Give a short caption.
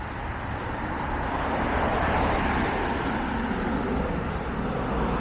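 Cars passing one after another on a city street, about four pass-bys, each rising and fading away, with tyre and engine noise over a low rumble.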